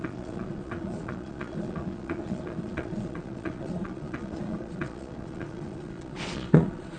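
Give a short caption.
Milling machine running while holes are cut in a brass boiler flange: a steady motor hum with irregular ticking and clicking from the cutting tool and chips.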